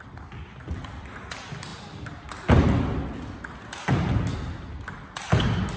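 Table tennis rally: the ball clicks quickly back and forth off the paddles and table. Several heavy thuds ring out through the rally and echo in the hall.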